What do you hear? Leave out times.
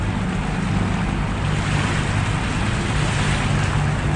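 Boat engine running steadily with a low drone, under wind on the microphone and the wash of water.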